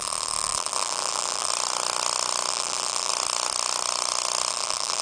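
Small square full-range speaker driver, held bare in the hands, playing a bass test with its cone moving a long way. It gives a steady buzzy sound, mostly in the mids and highs, with little deep bass.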